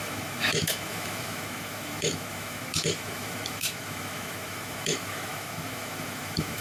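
Sparse, separate clicks of computer input, mouse buttons and keys, some in quick pairs and about eight in all, over a faint steady hiss.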